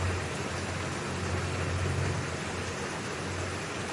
Seamless Rain Medium
Another seamless rain sample. This one is a slight bit heavier!
As usual, credit is hugely appreciated but not necessary! Use by anyone for anything!
If you don't..
weather, rain, seamless